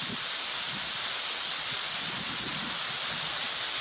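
Heavy rain falling in a loud, steady hiss, with rainwater pouring off a roof edge and splashing below.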